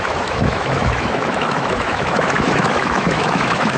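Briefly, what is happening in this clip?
A small mountain stream running and splashing over rocks, close to the microphone.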